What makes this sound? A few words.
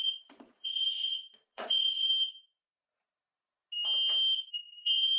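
CO alarm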